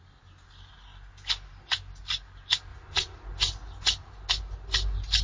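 Ape 50 starter's freewheel (overrunning clutch) gear turned by hand, clicking steadily about twice a second from about a second in. It turns a little more loosely now after a soak in petrol, which was meant to free up dirt that had made it stiff.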